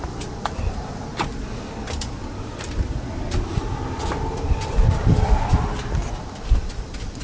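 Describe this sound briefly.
Footsteps and handling noise from a hand-held phone camera while walking outdoors: scattered clicks and knocks throughout.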